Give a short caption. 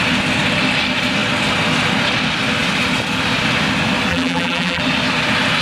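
Claas Jaguar 970 forage harvester's MAN V8 engine running steadily under full load while chopping maize, a loud unbroken drone with the hum of the chopping drum and crop blower.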